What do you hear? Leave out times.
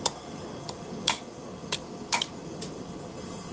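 A hand hammer striking a steel feather blank held in tongs on an anvil while it is forged.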